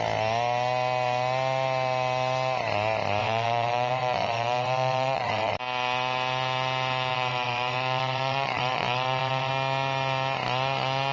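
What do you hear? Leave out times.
Two-stroke chainsaw cutting into a thick sonokeling (Indian rosewood) log.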